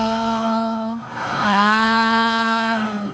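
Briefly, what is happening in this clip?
Burmese Buddhist metta and merit-sharing verses chanted in long held notes, three phrases with short breaks between them.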